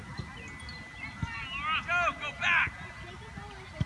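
Distant raised voices shouting across a soccer field, a few calls in a row in the middle, over a low, irregular rumble and knocking on the microphone.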